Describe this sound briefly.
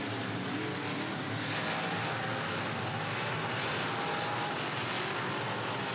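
A field of dirt-track race cars running laps together, their engines loud and continuous, with the pitch of individual cars rising and falling as they pass.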